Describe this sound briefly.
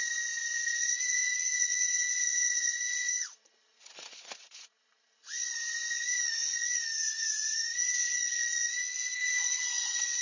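High-speed rotary carving tool whining at a steady high pitch. It runs in three stretches with short pauses between, and the pitch wavers slightly in the last stretch.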